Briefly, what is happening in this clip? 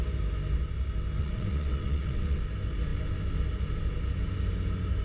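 Vespa GTS 300 ie scooter's single-cylinder four-stroke engine running steadily while riding, under a strong low wind rumble on the action camera.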